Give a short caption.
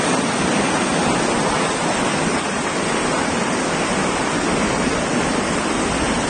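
River water rushing over rocks in white-water rapids: a steady, unbroken rush.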